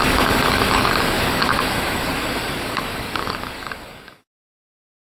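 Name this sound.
room tone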